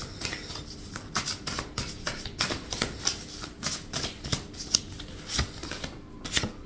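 A deck of cards being shuffled by hand: a run of faint, quick card snaps and clicks.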